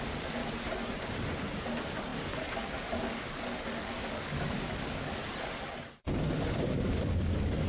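Rain falling with low rumbling thunder. About six seconds in, the sound fades quickly to silence and then starts again at once, with a louder low rumble just after.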